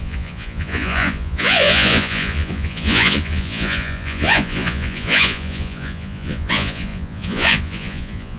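Zipper pulled in a series of short strokes, about six in all, the longest and loudest about two seconds in.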